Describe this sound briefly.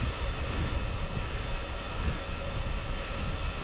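Wind buffeting the microphone of a camera on a moving road bicycle, a steady rumbling rush with road noise underneath.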